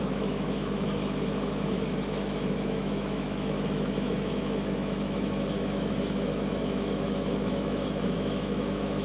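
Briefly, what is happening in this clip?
Steady mechanical hum of a marine aquarium's pumps running, with several fixed tones and no change throughout.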